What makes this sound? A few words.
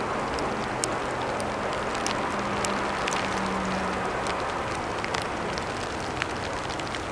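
ambient noise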